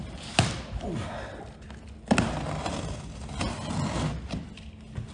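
Utility knife slicing through packing tape and cardboard on a large shipping box, a scratchy cutting sound with two sharp clicks, one under half a second in and one about two seconds in.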